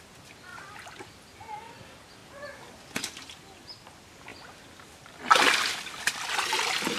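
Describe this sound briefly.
A wet cast net hauled up out of the water, water splashing and streaming off the mesh.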